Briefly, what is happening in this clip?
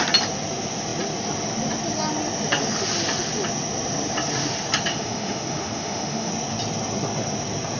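A spoon clinking and scraping in a copper crêpe pan over a tabletop burner, a few light clinks spread through, over a steady high-pitched tone.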